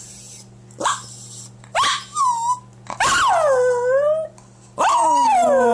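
A small dog howling and crying: a couple of short yelps, then two long howls, the last one sliding down in pitch.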